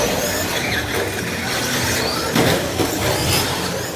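Electric stock-class RC short-course trucks (Traxxas Slash) racing: the motors whine up and down with the throttle, mixed with tyre noise and a sharp knock about two seconds in.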